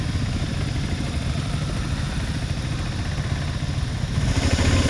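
Motorcycle engine running at low revs with a steady, even firing pulse, getting louder about four and a half seconds in.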